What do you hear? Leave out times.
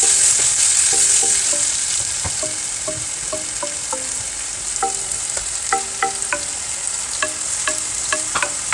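Chicken pieces sizzling in a stainless steel saucepan while being stirred with a spatula.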